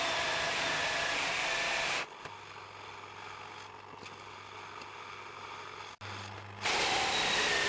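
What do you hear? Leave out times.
Electric jigsaw cutting through a thick block of timber, its motor whining steadily over the noise of the blade.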